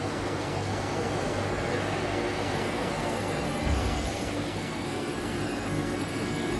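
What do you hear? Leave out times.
DECKEL FP 4 NC CNC tool milling machine running: a steady drone of electric motors and fans.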